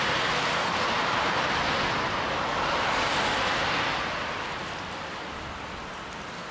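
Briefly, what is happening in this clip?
Steady hiss of rain on a wet road.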